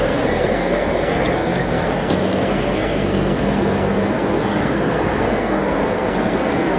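Steady city street traffic noise heard from a moving bicycle, with a faint engine hum from a passing vehicle in the middle.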